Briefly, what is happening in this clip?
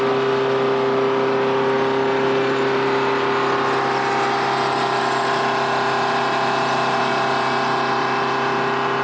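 Steady jet turbine whine on an airfield ramp.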